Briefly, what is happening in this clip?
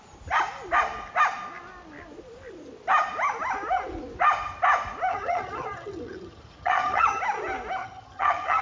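Dog barking in repeated bouts of quick barks, with short pauses between the bouts.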